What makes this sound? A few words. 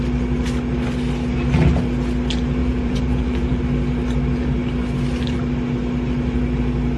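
machine hum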